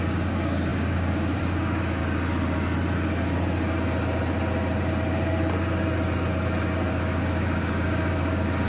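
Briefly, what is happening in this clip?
MTZ 1221.5 tractor's diesel engine running steadily under load as it pulls a subsoiler, heard from inside the cab as an even, unchanging low drone.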